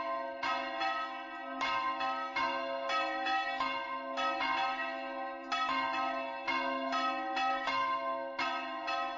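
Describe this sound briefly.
Church bells swung full circle by hand, striking over and over in a quick, irregular, overlapping clangour while their ringing carries on underneath.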